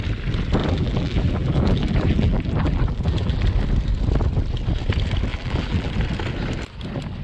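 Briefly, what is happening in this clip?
Wind buffeting the microphone of a mountain bike's action camera during a fast descent, over the crunch and rattle of knobby tyres on dry dirt and loose gravel, with many small clicks from the bike.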